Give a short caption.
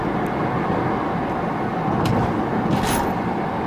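Steady road and engine noise inside a moving car's cabin.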